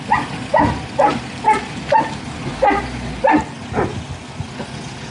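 A dog barking repeatedly, about two barks a second, stopping about four seconds in.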